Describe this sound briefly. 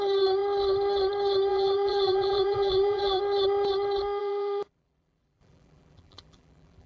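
A drill press running with a sanding attachment inside an oak mug: a loud, dense, steady machine noise.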